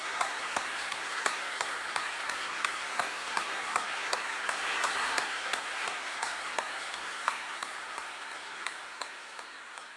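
Theatre audience applauding: a dense wash of clapping with sharp single claps close to the microphone standing out several times a second, fading away over the last few seconds.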